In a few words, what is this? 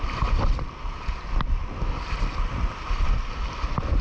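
wind noise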